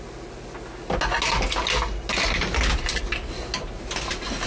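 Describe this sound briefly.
Irregular clatter of small hard objects being moved about on a cluttered workbench, mixed with the bumps of the camera being handled.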